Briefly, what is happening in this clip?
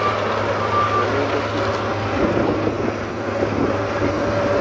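Diesel engines of a Case IH 4010 sugarcane harvester and its haul-out tractor running steadily under load, a constant heavy machine hum.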